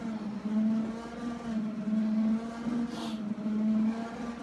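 Steady motor hum of a stair-climbing exercise machine, its pitch wavering slightly under the climber's steps. About three seconds in, a short hiss of breath through a full-face respirator mask.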